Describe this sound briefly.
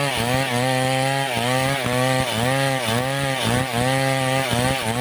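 Two-stroke chainsaw at high revs ripping lengthwise through a log, its engine note wavering up and down with the load of the cut.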